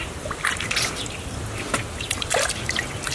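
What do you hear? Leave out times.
Hands scooping and pushing mud in shallow muddy water, giving irregular splashes and sloshes.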